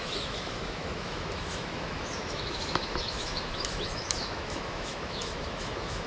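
Steady outdoor background noise with small birds chirping now and then, and a single sharp click about three seconds in.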